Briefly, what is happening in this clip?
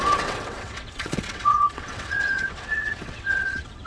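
A person whistling a simple tune: short, clear notes stepping up and down in pitch.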